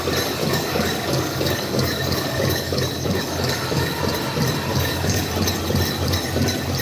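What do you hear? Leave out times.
Powwow drum beaten in a steady, even rhythm, the beat the dancers step to.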